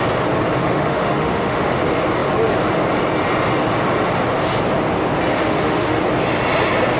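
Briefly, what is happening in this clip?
Steady, loud mechanical noise of factory machinery running, starting abruptly just after the opening and holding an even level.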